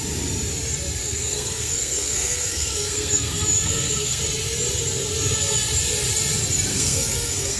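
5-inch FPV quadcopter's motors and propellers buzzing in flight, the pitch wandering up and down as the throttle changes.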